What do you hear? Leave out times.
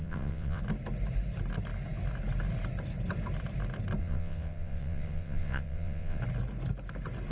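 Wind rushing and buffeting over a camera mounted on a hang glider in flight. It makes a loud, steady low rumble with scattered crackles.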